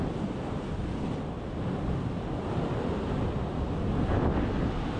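A loud, steady rushing noise, heaviest in the low range, that starts and stops abruptly.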